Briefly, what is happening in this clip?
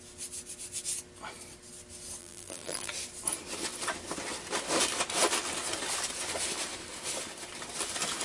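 Scrubbing deposits off the metal plate of a Lennox pulse furnace's air flapper valve by hand.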